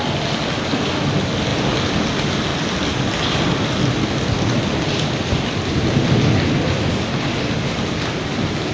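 Hailstorm: hail and rain falling steadily on paving and leaves, a dense, even rush of noise that swells a little about six and a half seconds in.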